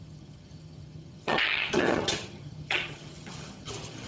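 A snooker shot on a full-size table: a sharp click about one and a half seconds in, a second loud click half a second later, and a fainter knock near three seconds, as the cue strikes the cue ball and the balls collide. The shot is played with stun.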